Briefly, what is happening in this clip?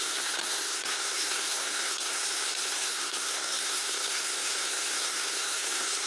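Steady rush of running water.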